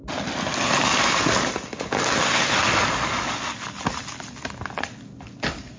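Plastic bags of Pepperidge Farm herb-seasoned stuffing crinkling and rustling as they are handled and emptied, with dry stuffing crumbs pouring into a mixing bowl. The crinkling comes in two loud stretches: one lasting about four seconds from the start, and another near the end.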